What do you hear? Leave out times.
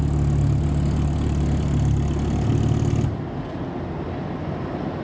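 1959 Triumph TR3A's four-cylinder engine idling steadily.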